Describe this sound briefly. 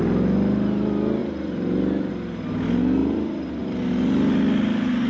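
Off-road competition buggy's engine revving hard, its pitch rising and falling again and again as it claws up a steep dirt slope.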